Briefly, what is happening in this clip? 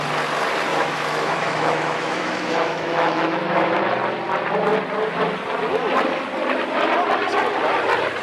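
Grumman F7F Tigercat's twin Pratt & Whitney R-2800 radial engines running at power during aerobatic manoeuvres, a steady propeller drone whose pitch shifts as the aircraft moves past.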